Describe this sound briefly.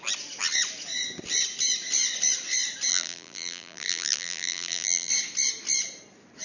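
A flock of sun conures calling: many shrill, high-pitched calls overlapping almost without pause, broken by a few short lulls.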